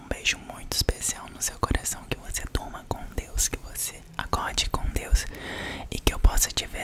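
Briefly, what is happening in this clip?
Dry mouth sounds made right against the microphone: a quick run of lip and tongue clicks and pops, mixed with soft whispering.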